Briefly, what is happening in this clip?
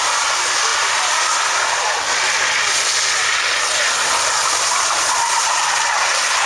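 BMW 3 Series engine held at high revs while its rear tyres spin and squeal on the wet, gravelly asphalt as the car drifts in circles. The tyre noise wavers in pitch as the car slides round.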